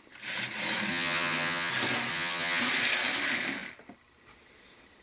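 Bachmann 4-8-4 model steam locomotive's small electric motor and gears running under power: a loud, steady whir with a low hum. It starts about half a second in and cuts off just before four seconds, followed by a few faint clicks.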